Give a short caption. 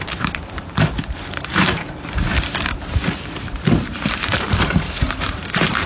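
A cardboard parcel being cut open and unpacked by hand.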